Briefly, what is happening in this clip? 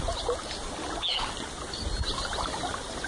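Water splashing as a hooked fish is played at the surface on a light rod, with small birds chirping and a couple of low thumps.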